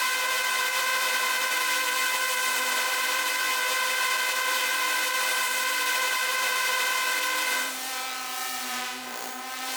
micro Elektrosluch 3+
Festival Bien urbain
Jérome Fino & Somaticae
Besançon, France